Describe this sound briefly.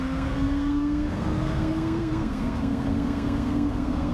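Honda CB650R inline-four engine, restricted to 35 kW, accelerating hard from a standstill through the gears.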